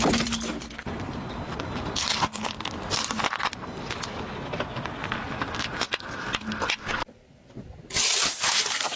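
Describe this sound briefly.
Objects, among them a plastic toy figure, being crushed under a car tyre: a dense run of sharp cracks, snaps and crunches.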